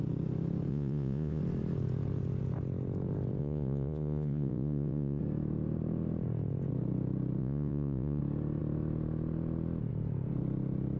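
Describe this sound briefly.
Honda Grom's small single-cylinder engine running while riding, its pitch rising and falling repeatedly as the bike speeds up, backs off and changes gear.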